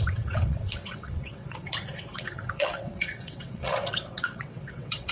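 A spoon stirring spiced tamarind water in a bowl: soft liquid sloshing with scattered light clicks of the spoon against the vessel.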